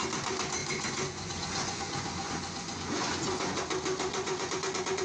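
Caterpillar 320D excavator's diesel engine running with a fast, even pulse. It gets louder with a stronger hum about three seconds in.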